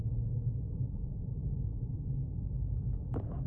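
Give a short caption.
Car interior noise while driving: a steady low rumble of road and engine noise heard from inside the cabin, with a few faint clicks.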